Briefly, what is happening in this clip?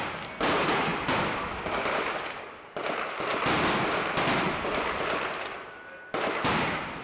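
Aerial fireworks display: a dense, loud barrage of shell bursts and crackle, one bang after another.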